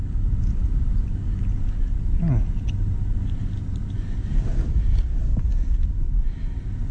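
Steady, loud low rumble of wind buffeting the microphone, with a brief falling tone about two and a half seconds in.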